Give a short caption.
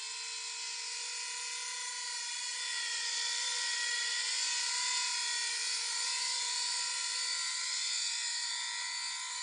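Coaxial copter's electric motors and contra-rotating propellers whining at a steady pitch, growing steadily louder.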